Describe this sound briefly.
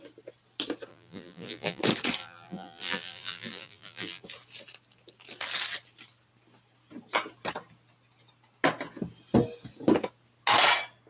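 Plastic wrapping torn and crinkled off a hockey card tin, with irregular rustles and clicks as the tin is handled and opened.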